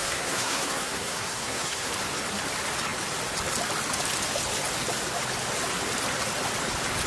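Steady, even rush of flowing water.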